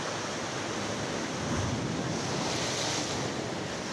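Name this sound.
surf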